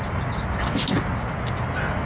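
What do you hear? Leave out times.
Scattered light clicks and taps of hand tools and loose parts during work on a car's engine bay, as the intake's bolts, hoses and clips are undone.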